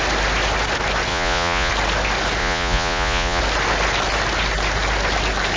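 Large audience applauding: many hands clapping together in a steady, even patter that tapers off just after the end.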